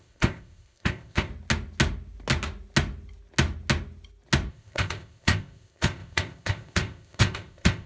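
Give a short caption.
Kick drum pedal's beater striking a mesh bass drum head, played acoustically, picked up by a phone's built-in mic: dull thuds.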